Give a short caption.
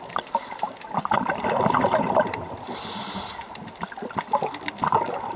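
Scuba diver breathing through a regulator underwater: a short hiss on each inhale.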